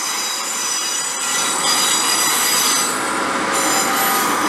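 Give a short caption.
GWR diesel multiple-unit passenger train running slowly past, growing louder as it approaches.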